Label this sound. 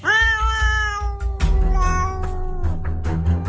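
cat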